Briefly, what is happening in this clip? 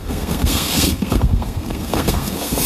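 Rustling and scraping of clothes and bedding as people move about in a cramped space.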